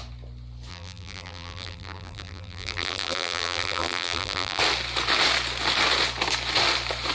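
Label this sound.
plastic bag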